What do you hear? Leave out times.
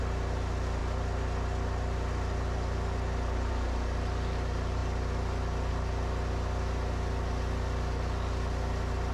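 A pressure washer's engine runs steadily.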